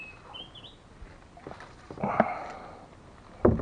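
Splashing and knocks of a paddle and kayak hull as a small animal is pulled from the water, with a sharp, loud clatter near the end. A short, high call that dips and then rises sounds in the first second.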